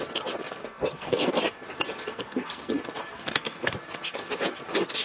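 Close-miked eating sounds: wet chewing, lip smacks and clicks as braised meat is eaten off the bone, coming in quick, irregular bursts, mixed with the tearing and pulling of meat in gloved hands.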